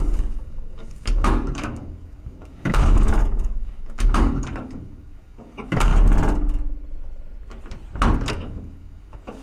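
Uninsulated cab door of a UAZ-39094 Farmer, thin bare sheet-steel panels, slammed shut four times with lighter knocks in between. Each slam rings on for about a second: the hollow, tinny sound of a door with almost no sound insulation.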